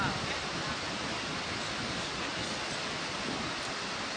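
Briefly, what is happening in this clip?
Steady rushing of a fast mountain river, with short voice calls and shouts breaking in now and then.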